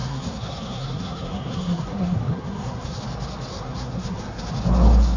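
Coloured pencil scratching faintly on paper as a drawing is shaded and outlined. A dull low thump sounds about four and a half seconds in, over a steady low hum.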